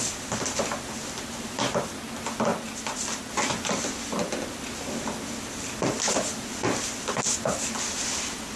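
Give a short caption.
High-heeled stiletto pumps clicking on a ceramic tile floor: irregular footsteps and shifts of weight, some sharp clicks coming in quick pairs.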